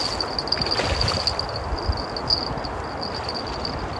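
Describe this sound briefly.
Crickets chirping in a steady high trill over a faint background hiss.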